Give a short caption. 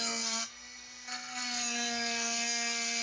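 Handheld rotary tool spinning a small abrasive stone against the port wall of an aluminium chainsaw cylinder: a steady high whine with a grinding hiss, stone-finishing the port during porting.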